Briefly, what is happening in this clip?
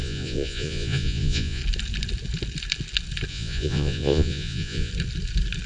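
Muffled underwater rumble of water moving past the camera housing, with scattered small clicks.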